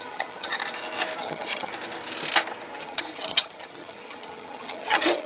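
Scattered clicks, knocks and light scrapes of hands handling parts inside an open desktop computer case, with one sharp click about three and a half seconds in and a short run of scraping clicks near the end, over a faint steady hum.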